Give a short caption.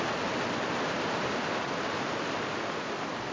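Fast, shallow mountain stream rushing over rocks.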